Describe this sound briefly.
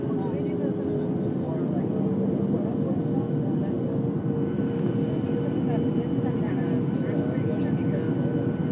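Jet airliner cabin noise on final approach: a steady rush of engines and airflow heard from inside the cabin.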